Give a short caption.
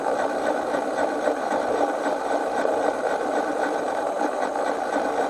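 Miniature railway train running steadily along its track: a continuous mechanical running sound of its drive and wheels on the rails, with a constant hum that holds one pitch throughout.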